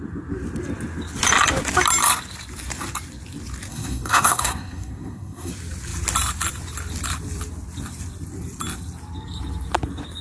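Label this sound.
bird wings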